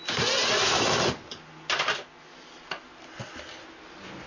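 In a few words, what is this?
cordless drill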